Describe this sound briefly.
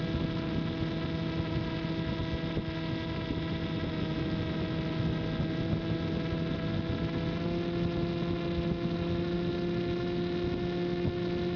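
Model airplane's motor and propeller in flight, heard from the onboard camera: a steady buzzing drone under wind rush over the microphone.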